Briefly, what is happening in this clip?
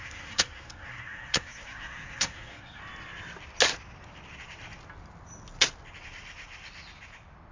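Ravens calling again and again in hoarse, repeated caws.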